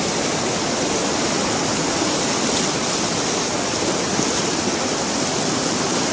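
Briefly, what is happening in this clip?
Muddy flash-flood water from a wadi in spate, rushing and churning across the road in a steady, loud rush.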